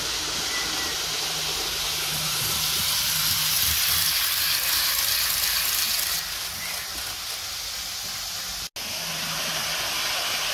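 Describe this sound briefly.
Rivarossi ETR 480 Pendolino model train running on the track: a steady hissing whir of its motor and wheels on the rails, getting louder as it comes closer. The sound is broken by three abrupt cuts.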